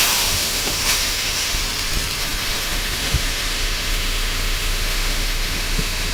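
Chicken pieces sizzling in oil in a heavy black pan, a steady hiss, as the chicken releases its own water while it fries without added water. A wooden spatula scrapes through the pan at the start and again about half a second in.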